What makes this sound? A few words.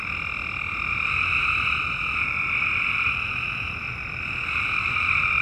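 frogs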